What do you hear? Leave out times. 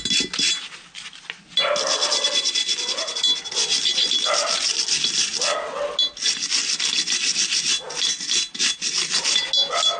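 Rusty steel rear brake drum of a Ford Transit MK6 being scrubbed with a wire brush: bursts of rapid back-and-forth scratching strokes, broken by short pauses.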